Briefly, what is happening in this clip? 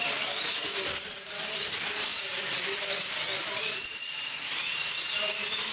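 Several slot cars' electric motors whining as they race round the track.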